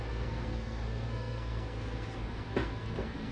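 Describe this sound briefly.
A steady low hum from an engine idling.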